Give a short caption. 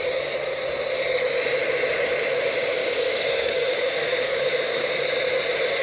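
Foam cannon spraying car-wash foam.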